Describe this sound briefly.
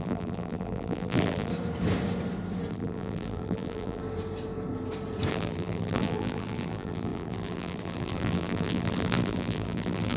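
Inside a Van Hool NewA309 city bus under way: its MAN D0836 six-cylinder diesel and ZF automatic gearbox run with a steady drone, while the body gives off several sharp knocks and rattles.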